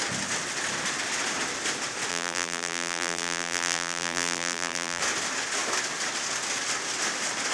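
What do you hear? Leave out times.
Torrential rain pouring down onto pavement in a loud, steady hiss.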